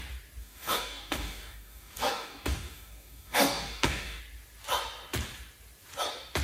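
A person doing squat jumps: a hard breathy exhale on each jump and a low thud as the feet land on the floor, repeating in a steady rhythm about every second and a third.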